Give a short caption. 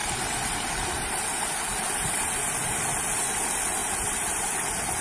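Small field-edge waterfall pouring steadily into a muddy pool: an even rushing of water with no distinct splashes or breaks.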